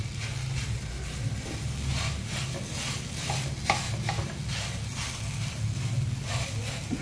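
Wooden spatula stirring and scraping grated radish around a non-stick frying pan, in short irregular strokes with a few light knocks on the pan, over a faint sizzle of the radish frying in a little ghee as its water is cooked off.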